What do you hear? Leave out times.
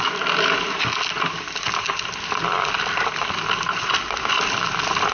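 A bicycle being ridden on a paved path, its tyres and frame rattling, with irregular clicks and knocks from the bike throughout.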